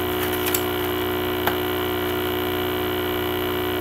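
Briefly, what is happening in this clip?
Steady electrical mains hum with a stack of fixed buzzing tones, picked up in the recording.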